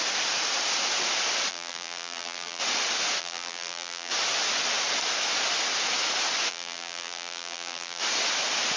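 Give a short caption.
Steady rushing of a nearby mountain stream, an even, unchanging hiss of running water.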